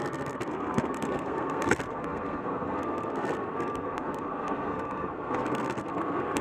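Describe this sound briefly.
Steady rush of wind and road noise from a road bike moving at racing speed, around 23 to 28 mph, heard from a camera mounted on the bike.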